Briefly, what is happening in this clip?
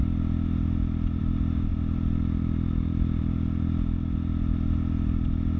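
Buell motorcycle engine running steadily at cruising speed.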